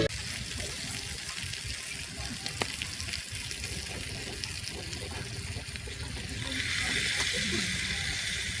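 Snails in their shells sizzling on a hot stone slab over a wood fire: a steady hiss that grows louder and brighter about seven seconds in.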